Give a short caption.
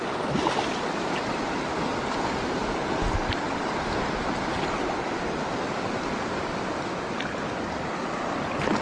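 A fast-flowing river rushing steadily over a rocky riffle.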